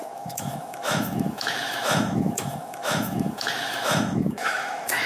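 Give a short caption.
Opening of a sound-art recording played through a video call: short breathy sounds.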